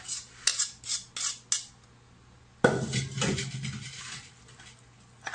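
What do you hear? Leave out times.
Metal tongs and a pan clacking against a stainless steel tray as chicken pieces are moved into it: sharp, irregular clinks.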